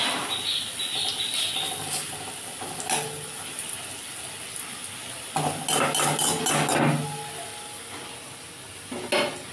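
A metal spoon scraping and knocking against a metal kadai while turning pakoras frying in hot oil, with the oil sizzling underneath. There is one knock about two and a half seconds in, then a quick run of clinks and scrapes from about five and a half to seven seconds in, the loudest part, and a last knock near the end.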